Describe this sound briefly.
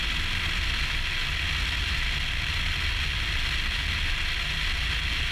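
Nissan Skyline R34 cruising steadily at highway speed, heard from a camera mounted outside the car: a constant low rumble of engine and tyres under a steady rush of wind on the microphone.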